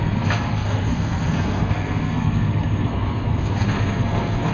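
Diesel engines of tracked demolition excavators running steadily as they pull down a brick building, with a brief crack of falling brick and debris about half a second in and again near the end.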